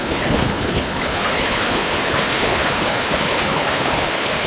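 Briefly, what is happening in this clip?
Ocean surf breaking and washing through the shallows: a steady rushing of white water, with a few brief lulls.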